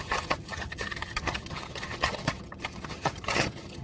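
Paper padded mailer crinkling and rustling as it is handled and opened by hand: a dense run of irregular crackles.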